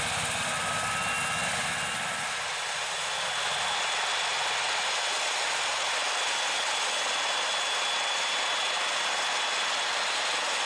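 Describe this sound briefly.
Westland Lynx army helicopter running with its rotors turning: steady turbine whine and rotor noise.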